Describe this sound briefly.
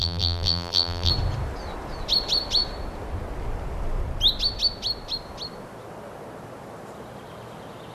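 Common chaffinch calling.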